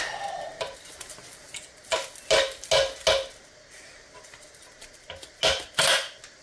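Short metallic clicks and clinks of tools and metal parts being handled at an automatic transmission's bellhousing. There is a sharp click at the start, four lighter ringing clinks in quick succession about two seconds in, and two louder ones near the end.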